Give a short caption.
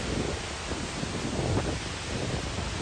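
Steady roar of Victoria Falls, a loud, even rush of falling water, with irregular low rumbles rising and falling through it.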